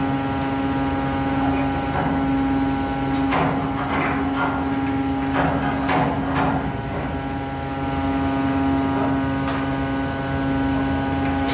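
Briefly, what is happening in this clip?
Steady drone of a ship's running machinery, a constant hum with several pitched overtones.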